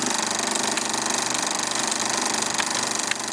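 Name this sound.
film projector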